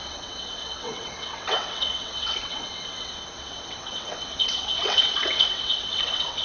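A hooked fish splashing at the water surface as it is played on the line, several short splashes, over a steady high-pitched ringing tone in the background.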